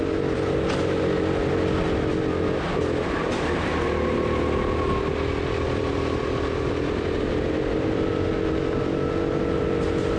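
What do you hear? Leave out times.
Go-kart engine heard from on board at racing speed, its note rising and falling with the throttle through the corners. A few brief knocks come through along the way.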